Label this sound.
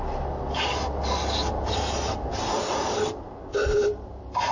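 aerosol spray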